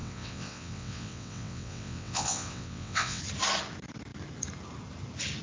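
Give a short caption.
A few sharp clicks at a computer.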